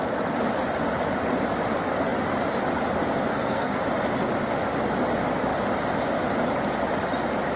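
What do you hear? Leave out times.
Turbulent muddy floodwater from a mudflow after rain, rushing steadily through a washed-out channel.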